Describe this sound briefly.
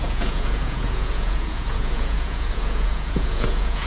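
Garage machinery running.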